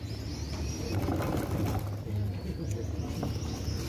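Many caged domestic canaries chirping and twittering, short high calls scattered through, over a steady low hum.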